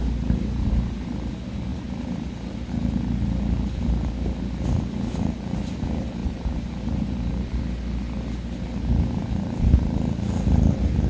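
A young kitten, under nine weeks old, purring faintly as a steady low rumble close to the microphone.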